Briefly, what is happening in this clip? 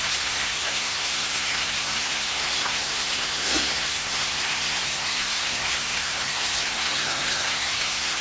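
Water trickling down a wet rock face and pattering steadily into a shallow, silt-filled pool.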